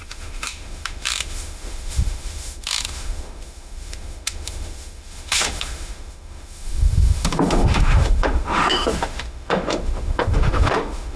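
Irregular clicks, knocks and rubbing from hands and tools handling parts in a car's engine bay, busiest and loudest about halfway through, with low thuds under the clicks.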